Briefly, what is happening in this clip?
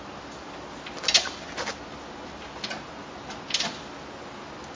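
Irregular sharp clicks and clanks of metal parts and tools being handled and fitted while reassembling a concrete floor grinder. About nine of them.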